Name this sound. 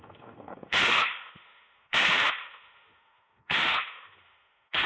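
rifle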